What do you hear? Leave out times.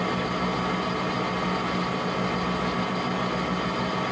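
Metal lathe running steadily with its spindle turning a bullet-mold block and a boring bar in the bore: an even hum with a steady higher-pitched tone above it.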